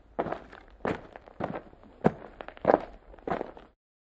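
Footsteps: about seven steady, evenly paced steps, a little under two a second, stopping just before the end.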